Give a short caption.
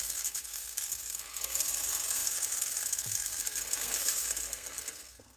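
Dishwasher salt pouring from its box through a plastic funnel into the dishwasher's salt reservoir.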